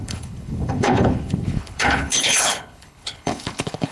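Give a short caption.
A 1/2-inch drive ratchet clicking in repeated strokes, with metallic knocks, as the 15mm bolt on a fuel tank strap is worked loose against a wrench braced on the frame.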